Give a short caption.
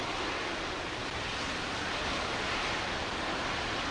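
RS-25 liquid-hydrogen/liquid-oxygen rocket engine firing steadily during a static hot-fire test: a continuous, even rushing noise with no change in pitch, growing slightly louder over the span.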